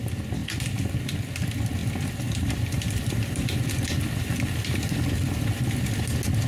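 Open log fire burning in a grate, irregular sharp crackles and pops over a steady low rumble of the flames.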